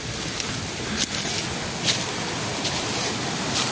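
Steady rush of a mountain stream, with a few short crackles of footsteps and brush through forest undergrowth.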